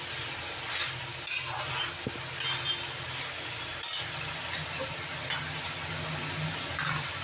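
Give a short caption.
Steel spatula stirring and scraping a thick potato-and-cauliflower masala in an aluminium kadhai, with irregular scrapes and knocks against the pan.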